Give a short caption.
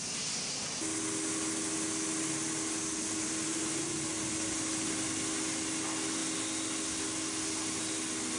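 CNC router spindle milling a metal sheet.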